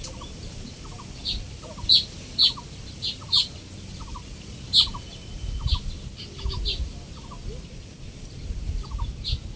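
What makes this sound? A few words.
water splashing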